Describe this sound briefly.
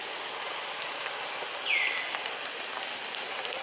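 Steady hiss of tropical forest ambience, with a few sharp clicks.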